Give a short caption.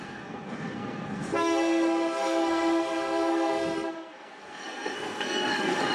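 Norfolk Southern GE ES40DC diesel locomotive approaching and growing louder.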